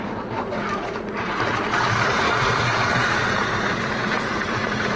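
Plastic bag of rice rustling and crinkling as it is handled over the barrel, louder from about one and a half seconds in.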